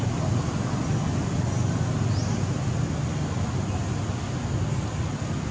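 Steady low outdoor rumble, with a faint short high rising chirp about two seconds in and another near the end.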